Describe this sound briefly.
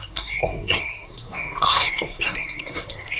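Close chewing and biting of food, with scattered crunches and wet mouth clicks.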